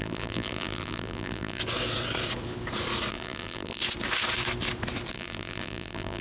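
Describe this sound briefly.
Fiskars 45 mm rotary cutter slicing through pattern paper on a cutting mat.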